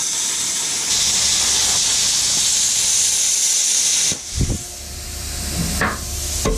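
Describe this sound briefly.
Air plasma cutter cutting out steel boat ribs: a steady hiss from the torch in several long stretches, broken off sharply between cuts, with a few metallic knocks. The cutter is an old unit on its last legs.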